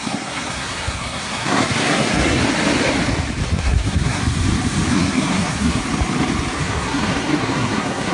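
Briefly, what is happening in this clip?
Skis gliding and scraping over packed snow as a steady rush, with wind rumbling on the microphone.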